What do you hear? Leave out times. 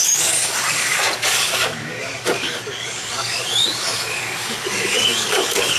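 Radio-controlled on-road touring cars running laps on concrete: a high motor whine that rises and falls over and over as the throttle is worked, with a short knock now and then.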